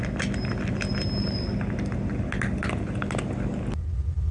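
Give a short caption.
A cat crunching dry kibble from a bowl: a run of small, irregular crunching clicks.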